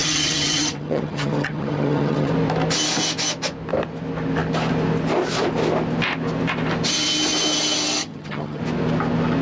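Cordless drill/driver running in three short bursts, driving screws into the wooden CNC frame parts. Small clicks and knocks from handling the screws and parts come between the bursts.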